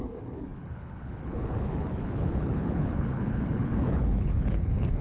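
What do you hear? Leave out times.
Wind buffeting the microphone during a parachute descent under an open canopy.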